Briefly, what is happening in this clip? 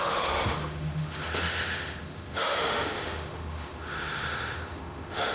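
A man breathing hard.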